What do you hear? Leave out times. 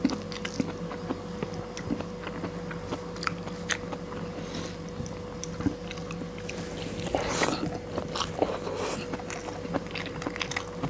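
A man chewing and biting mouthfuls of rice and vegetable dishes, picked up close by a clip-on microphone: wet mouth noises and small clicks, with a few louder bites.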